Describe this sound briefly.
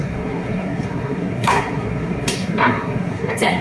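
A few light knocks and clinks of kitchen ware as sliced nori roll pieces are set on a plate and a plastic container is handled.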